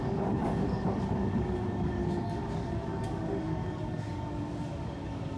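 Kawasaki C151 metro train heard from inside the carriage as it slows into a station: a steady running rumble that gradually quietens, with a faint falling tone from the drive and a few light clicks in the first half.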